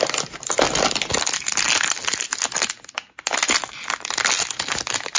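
Small wrapper bag of an advent-calendar surprise crinkling and crackling as it is handled and opened by hand, with a short pause about halfway through.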